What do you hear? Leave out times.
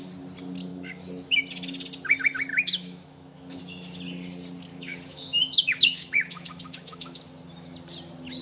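Small songbirds chirping and singing in short bursts.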